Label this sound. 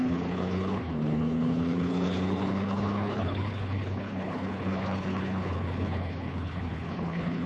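motorcycle engine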